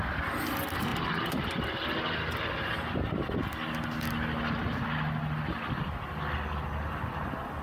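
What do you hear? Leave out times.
A distant engine's steady low hum.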